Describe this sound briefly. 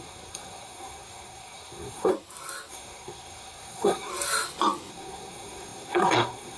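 Kitchen utensils and dishes knocking and clinking in a series of separate short taps.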